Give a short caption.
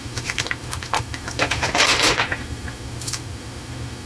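Plastic nine-pocket binder sleeves crinkling and crackling as the pages of a ring binder are turned and handled, in several short spells of faint crackles with quiet in between.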